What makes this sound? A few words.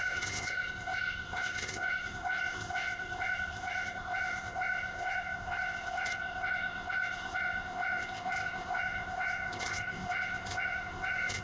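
crossing alarm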